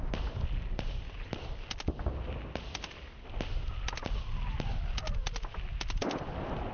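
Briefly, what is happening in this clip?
Small-arms gunfire.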